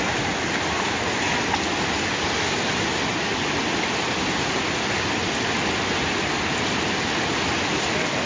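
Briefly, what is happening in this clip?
River rapids rushing over and around boulders in a steady, loud roar of whitewater.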